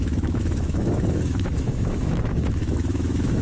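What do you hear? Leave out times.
Kawasaki KLE500 parallel-twin engine running steadily on a slow off-road ride, with frequent knocks and clatter from the wheels and suspension hitting stones.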